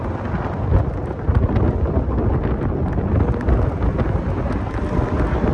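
Car driving fast through snow, with snow and slush thrown up by the car ahead pelting the windscreen and body in a dense crackling rush over the tyre and engine noise.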